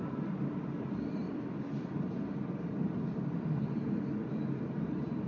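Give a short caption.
Steady, low road and tyre noise inside the cabin of a Renault ZOE electric car driving on asphalt, with no engine note.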